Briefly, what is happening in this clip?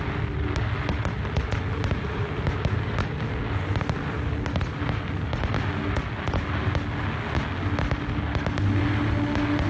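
Aerial fireworks display.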